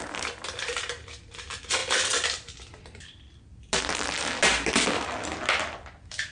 Sound effects > Objects / House appliances
ice cubes on floor
A handful of ice cubes being dropped onto a vinyl kitchen floor in various ways
floor, drop, ice, cube